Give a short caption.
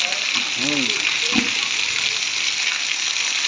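Heavy rain falling steadily on concrete and puddled ground, an even hiss.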